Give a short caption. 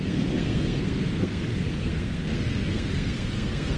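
Wind buffeting the microphone: a steady low rumble with hiss above it.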